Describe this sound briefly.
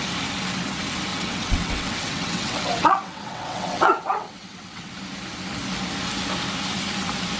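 Sauce-coated pollack skin frying in perilla oil in a nonstick pan.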